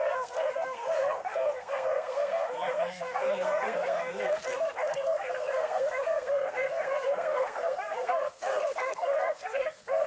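A pack of rabbit hounds baying together without a break, several dogs' voices overlapping, as they run a rabbit's scent trail.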